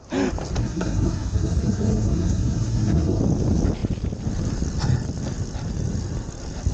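A Graziella city bike descending a dry, rutted dirt trail at speed: a continuous rumble and rattle of tyres and frame over the ground, mixed with wind buffeting the microphone.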